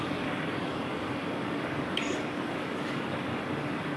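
Steady low hum and hiss of room and machine noise, with a single short click about two seconds in.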